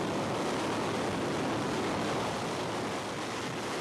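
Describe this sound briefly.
Loud rushing wind through the open door of a small jump plane in flight, buffeting the microphone, over the steady drone of the aircraft's engine and propeller.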